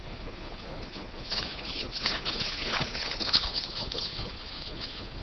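Bull elk moving through brush right by the camera: a cluster of rustles and clicks over about two seconds, with one sharp tick a little past halfway, over the trail camera's steady hiss.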